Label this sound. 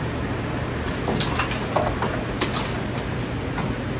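power plug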